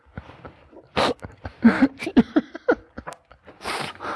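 A person voicing a toy character makes several short, wordless whiny vocal noises with bending pitch, with a breathy huff about four seconds in: a reluctant groan at being asked to make an effort.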